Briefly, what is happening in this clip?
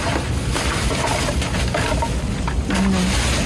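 Thin plastic trash bag rustling and crinkling as hands rummage through it, with scattered light knocks of the containers inside.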